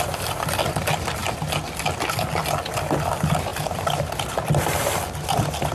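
A stirring utensil scraping and clicking in a mixing bowl in quick, irregular strokes as cocoa powder, baking powder, baking soda and salt are stirred into the mixture, with one louder knock against the bowl about four and a half seconds in.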